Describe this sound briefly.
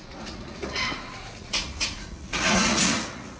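Handling noise.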